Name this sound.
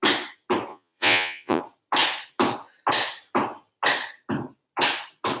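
clapping and footsteps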